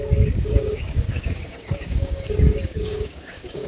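Phone ringback tone through the phone's loudspeaker: a low double beep, ring-ring, heard twice, while the call goes unanswered.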